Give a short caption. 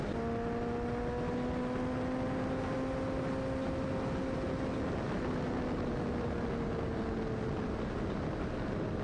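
Suzuki Hayabusa's inline-four engine running at highway speed under a heavy rush of wind noise.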